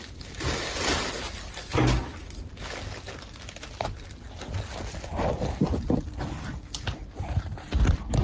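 Plastic carrier bag crinkling and rustling in faint, irregular spurts as a guinea pig rummages through the hay inside it, with a soft thump about one and a half seconds in and another near the end.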